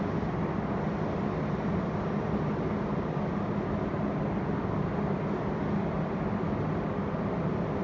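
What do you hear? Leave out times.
R32 subway train standing at an underground platform, running with a steady hum.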